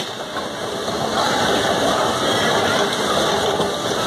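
An escalator running, a steady mechanical noise, with one light knock just after the start.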